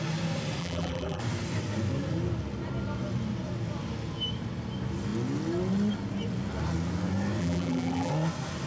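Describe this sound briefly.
Motorcycle engine revving up and down over and over as it is ridden through tight turns around cones.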